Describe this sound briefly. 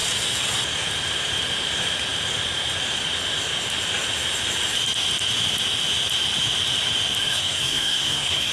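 Steady, continuous high-pitched drone of insects in the surrounding forest.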